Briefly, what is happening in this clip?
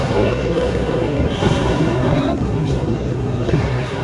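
Badminton rackets striking a shuttlecock during doubles rallies: sharp hits at irregular intervals, echoing in an indoor hall, with voices calling out now and then.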